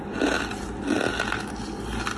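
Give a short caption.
Close-miked chewing of lumps of charcoal.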